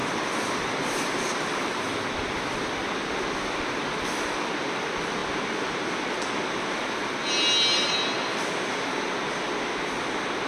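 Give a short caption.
Steady rushing background noise.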